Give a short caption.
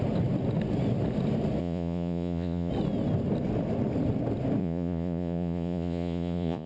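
Zierer steel family roller coaster train running on its track, heard from on board: a steady loud rumble of the wheels on the rails.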